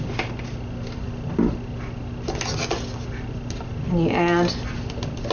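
Light clicks and knocks of plastic cups and a wooden stir stick being handled on a table while two parts of epoxy resin are combined, with one sharper knock nearly one and a half seconds in.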